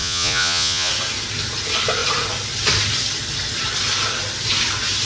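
Blended fruit juice draining through a fine mesh strainer into a glass bowl: a steady soft hiss of liquid seeping through the pulp.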